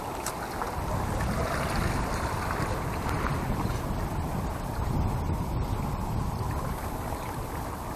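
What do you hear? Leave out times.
Wind buffeting the microphone over lapping water.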